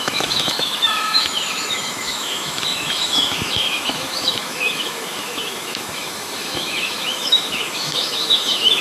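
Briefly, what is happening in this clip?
Small songbirds chirping and twittering in repeated bursts over a faint background hiss, with a few sharp clicks.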